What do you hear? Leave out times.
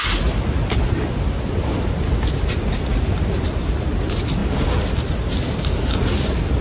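Paintbrush bristles scratching and rubbing acrylic paint onto a stretched canvas, in short runs of strokes.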